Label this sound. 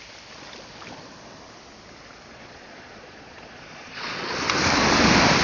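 waves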